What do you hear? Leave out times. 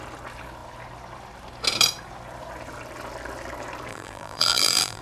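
Pot of curry chicken in a watery sauce simmering with a low steady bubbling, just after hot water has been added.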